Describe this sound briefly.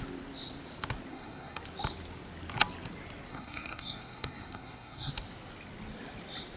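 Outdoor field ambience.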